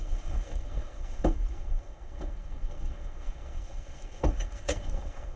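Wind buffeting the microphone as a steady low rumble on an open boat at sea. A few sharp knocks stand out: one a little under one and a half seconds in, and two close together near the end.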